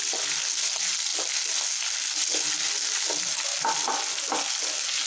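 Sliced onions and curry leaves frying in hot groundnut oil in a kadai: a steady sizzle while a wooden spatula stirs and scrapes through them, with a few sharper knocks about three and a half seconds in.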